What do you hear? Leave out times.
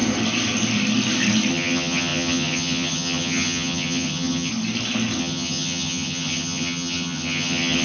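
Bathroom tap running into a sink.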